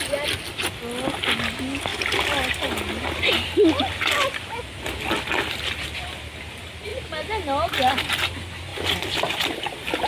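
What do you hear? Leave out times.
Laundry being hand-washed in a plastic basin of water: irregular splashing and sloshing as the clothes are scrubbed and dunked. Indistinct voices come and go.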